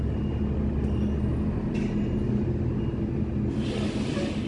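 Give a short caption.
Steady low hum of a running engine.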